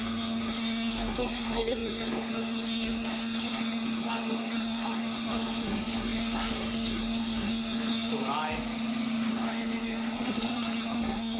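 A steady hum with faint, indistinct voices over it.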